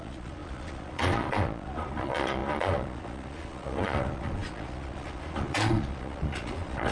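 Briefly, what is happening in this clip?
Irregular metallic clicks and clanks of a spanner and gloved hands working the mounting bolts of a wall-mounted refrigeration evaporator unit as it is taken down. There are about twenty sharp knocks at uneven spacing over a steady low hum.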